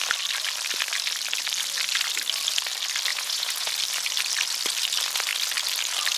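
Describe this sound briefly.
Duck pieces deep-frying in a wok of hot oil.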